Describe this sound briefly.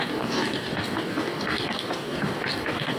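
Kitten lapping water from a bowl.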